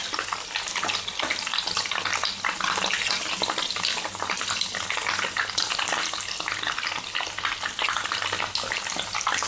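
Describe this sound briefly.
Chicken drumsticks and thighs frying in hot oil in a pan: a steady sizzle with dense, constant crackling pops.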